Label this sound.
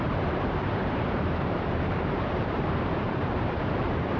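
stream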